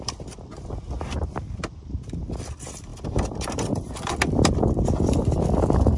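Wind buffeting the microphone, growing stronger about halfway through, over small clicks and knocks of hands handling the wiring and battery inside a plastic RC boat hull.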